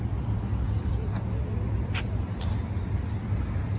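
City street ambience: a steady low rumble of traffic, with faint voices about a second in and two short clicks a little after two seconds.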